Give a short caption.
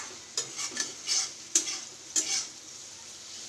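Metal spatula scraping and clinking against a steel kadai as prawns and potatoes fry and sizzle.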